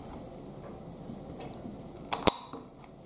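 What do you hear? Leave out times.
Plastic Lego bricks being handled and pressed onto a plate.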